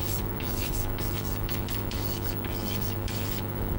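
Chalk writing on a chalkboard: faint, irregular scratching and tapping strokes as an equation is written, with a sharper tap a little after three seconds.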